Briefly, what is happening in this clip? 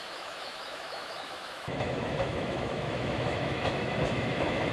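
A river stream rushing steadily.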